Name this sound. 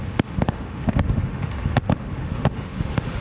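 fireworks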